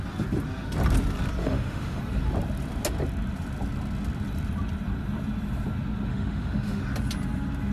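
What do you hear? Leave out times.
A few knocks.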